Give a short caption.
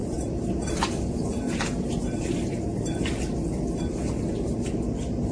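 Raw shrimp being tossed by hand in seasoning in a bowl: scattered soft clicks and wet slaps from the shrimp, over a steady low background hum.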